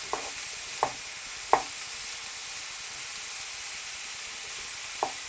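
Pumpkin pieces sizzling steadily in olive oil in a frying pan while being stirred with a spatula. The spatula clicks against the pan three times in the first two seconds and once more near the end.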